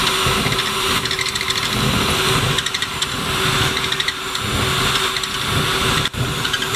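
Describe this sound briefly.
Cordless drill running continuously as it bores a larger hole up through the eave soffit board, with a steady motor whine.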